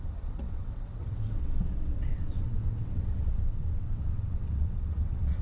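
A car's engine and road noise heard from inside the cabin: a steady low rumble that grows louder about a second in.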